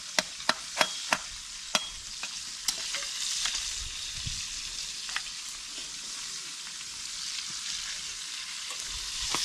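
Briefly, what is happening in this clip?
Food sizzling steadily as it fries.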